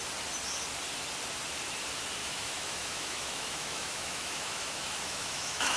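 Steady, even hiss of open-air background noise with no distinct events. Near the end it steps up into a louder rushing noise.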